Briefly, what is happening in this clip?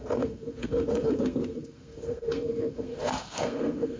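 Clear stringy jelly-rubber stress ball squeezed and torn apart by hand, its sticky rubber crackling and squishing irregularly under the fingers. A faint steady hum sits underneath.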